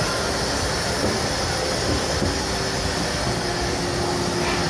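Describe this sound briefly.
Nakamura-Tome WTW-150 CNC lathe running under power: a steady mechanical hum with a couple of held tones. A few short clicks sound over it.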